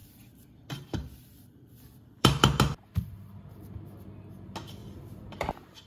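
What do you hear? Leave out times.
Metal utensil working mashed potato and cheese in a metal cooking pot, scraping and knocking against the pot's sides.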